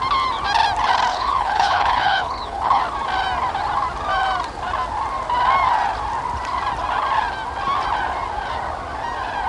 During their autumn migration northern Europe's cranes gather in hundreds of thousands at Linum to feed up before continuing their journey southwards. They are an amazing sight. Punctually, at dusk, flocks of up to 50 birds pass overhead in ever evolving formations trumpeting as they go. The Berlin/Hamburg motorway is a kilometer away and Tegel airport nearby. The weather on this evening was rainy and yellowing poplar leaves were hissing in the wind. These are the sound sources for this track, which is 3 consecutive recording edited together.